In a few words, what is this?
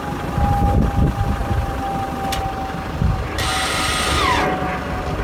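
parking sensor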